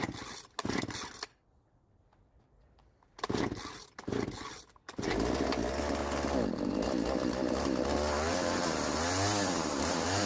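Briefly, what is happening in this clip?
Husqvarna 236 X-Torq two-stroke chainsaw being pull-started: a few short bursts on the first pulls.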